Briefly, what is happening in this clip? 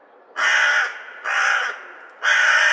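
Crow cawing: one harsh caw.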